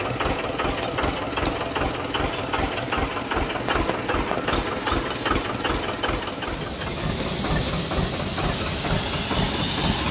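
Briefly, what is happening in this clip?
High-pressure washer jet spraying hard against a tractor engine and a motorcycle, a steady hiss.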